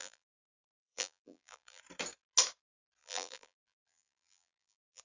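A string of short scratchy rustles and crackles from painting supplies being handled on a table, in irregular clusters, the loudest about two seconds in.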